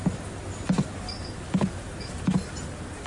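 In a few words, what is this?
footsteps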